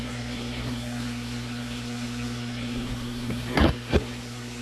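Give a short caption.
A saltwater shark aquarium's pump runs with a steady hum while water flows and splashes.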